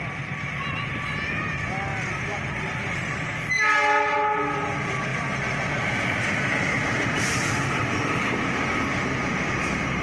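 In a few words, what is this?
train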